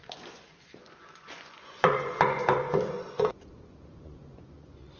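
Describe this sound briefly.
Hand-turned spiral auger bit working in a bored hole in a wooden log: scattered scraping and clicks of the bit in the wood.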